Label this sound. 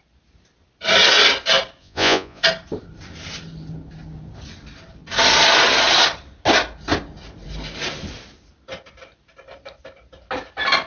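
trowel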